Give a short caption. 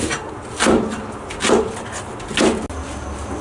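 Chinese cleaver slicing vegetables on a wooden cutting board.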